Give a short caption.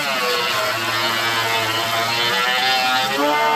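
Craftsman benchtop jointer's motor running with a high, steady whine.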